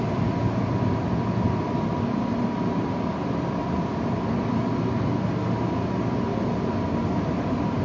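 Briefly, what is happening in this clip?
Tokyu 8500-series commuter car's air conditioning running steadily.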